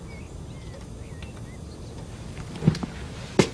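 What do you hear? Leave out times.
A panelled wooden door opening with a couple of sharp latch clicks.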